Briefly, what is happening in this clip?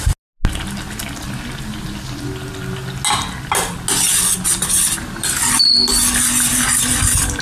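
A spoon stirring thick chili paste in a stainless steel saucepan, scraping and clinking against the pot in quick irregular strokes, over the faint sizzle of the paste cooking.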